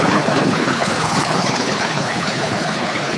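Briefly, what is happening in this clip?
Steady rushing outdoor background noise with a few faint clicks.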